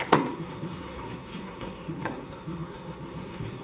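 Sharp clicks and taps as the edge of a silicone cover is pressed hard into the frame of a 3D sublimation heat press: one click right at the start and another a third of a second later, then a few fainter taps.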